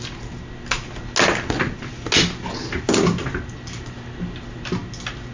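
Scattered sharp clicks and taps of a computer keyboard and mouse in use, irregular rather than steady typing, with the loudest clicks about one and two seconds in.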